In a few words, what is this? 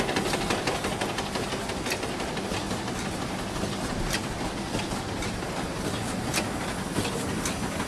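machinery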